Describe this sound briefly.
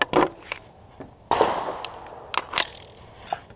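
Sharp metallic clicks and clacks of a semi-automatic pistol being handled, with two short scraping sounds of the slide being worked.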